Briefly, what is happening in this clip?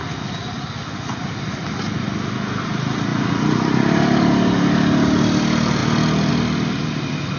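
Engine noise of passing motor vehicles.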